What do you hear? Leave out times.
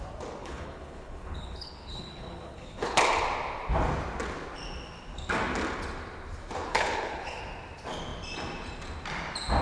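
Squash rally.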